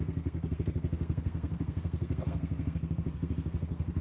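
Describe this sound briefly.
Suzuki Raider 150 carb single-cylinder four-stroke engine, bored and stroked to 220cc, running through its DBS exhaust pipe.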